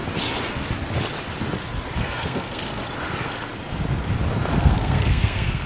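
Wind buffeting the microphone outdoors: a rough, rushing noise that grows heavier and deeper about four seconds in.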